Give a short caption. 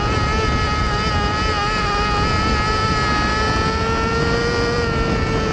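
A mini sprint race car's engine running hard at high revs, heard from inside the car.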